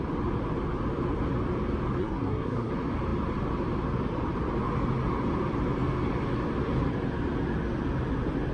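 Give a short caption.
Cabin noise inside an MTR West Rail Line electric train running: a steady rumble and hum of the carriage.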